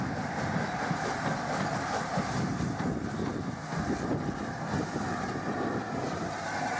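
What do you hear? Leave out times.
LNER A4 class steam locomotive 4498 hauling a train of coaches past, its wheels and the coaches running over the rails in a steady rumble, with wind buffeting the microphone.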